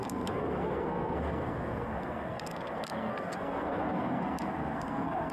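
Steady low rumbling noise that swells twice, with a few faint clicks over it.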